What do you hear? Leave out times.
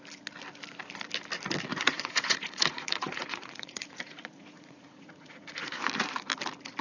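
Cats eating dry kibble, with quick irregular crunches of chewing and clicks of kibble against a Foamex (PVC foam board) tray, picked up close by a microphone at the tray.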